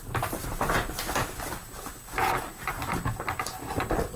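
Handling noise: a printed paper cross-stitch chart being folded and set down, irregular rustling with light taps and clicks.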